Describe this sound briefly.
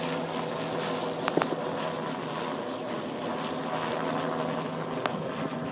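A Bell 206 JetRanger helicopter flying overhead at a distance, a steady drone of its rotors and turbine engine.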